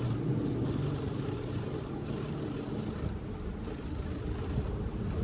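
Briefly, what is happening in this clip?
Steady low rumble and hum, with no clear bird calls.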